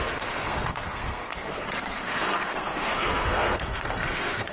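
Ice hockey skates scraping and carving across the ice, with a louder stretch of scraping about three seconds in, and scattered sharp clicks of hockey sticks hitting the ice.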